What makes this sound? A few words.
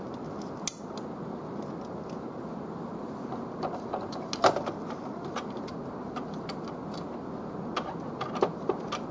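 printer parts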